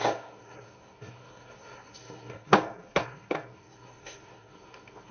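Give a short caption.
Off-camera rustling and clatter of packages being put away in a kitchen, irregular and continuous for most of the stretch.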